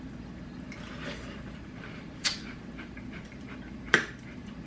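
A spoon clicking twice against a cereal bowl, sharply and briefly, about two and a half and four seconds in, over a low steady room hum.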